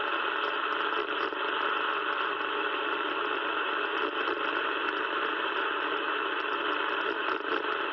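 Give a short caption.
CB radio receiver hissing with steady static, no station talking.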